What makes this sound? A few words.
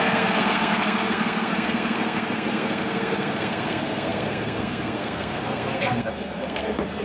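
vehicle engine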